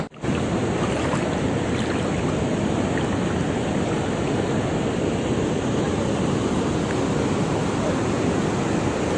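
Steady rush of river water pouring over a rocky cascade, an even hiss. It is broken by a split-second gap of silence just under half a second in.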